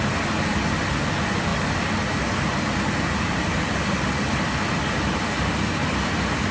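Steady rushing noise inside an airliner in cruise flight: airflow and engine noise, heaviest in the low range.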